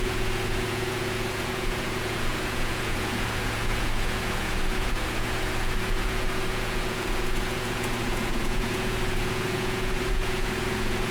Sound effects > Objects / House appliances
Two electric fans in a garage. Recorded with a TASCAM DR-70D with external sE7 mics.
fans, garage